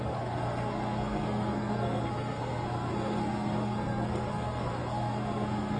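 Vertical milling machine running in slow back gear, its roughing end mill cutting a notch into a metal bracket as the table is hand-fed: a steady motor and spindle hum under the noise of the cut.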